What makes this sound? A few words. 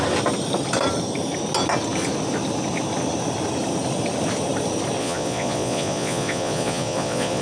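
coffee filter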